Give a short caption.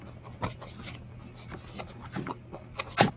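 Felting needle stabbing black wool roving down into a foam pad: irregular short, sharp ticks.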